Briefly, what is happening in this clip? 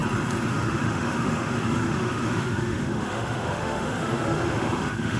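Long-handled gas torch fed from a gas cylinder.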